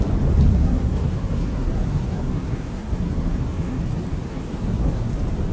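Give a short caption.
Steady rain falling through a thunderstorm.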